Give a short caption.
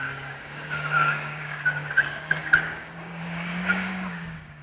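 Audi S3 quattro's turbocharged four-cylinder engine revving hard and held high as the car drifts on snow.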